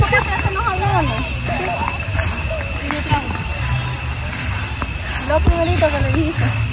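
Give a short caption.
Voices talking away from the microphone, with a few sharp knocks and a faint steady high tone throughout.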